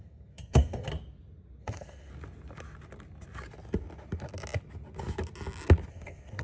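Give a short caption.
Fingers picking and scraping at the sealed flap of a cardboard trading-card box, with scratchy rustling and several sharp clicks and taps. The flap is held shut by a very tough sticker seal.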